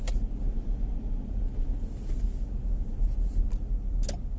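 A car driving along a wet road, heard from inside the cabin: a steady low rumble of engine and tyres, with a couple of light clicks, one just after the start and one near the end.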